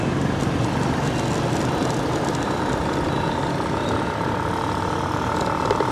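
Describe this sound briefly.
Motorbike riding along a city street.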